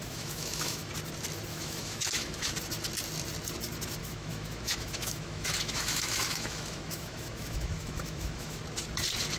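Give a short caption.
Aerosol spray can of self-etching primer spraying in several short hissing bursts over a steady low hum.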